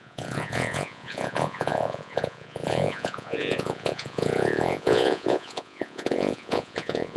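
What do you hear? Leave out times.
A trials motorcycle engine running over a rocky section, with spectators' voices around it.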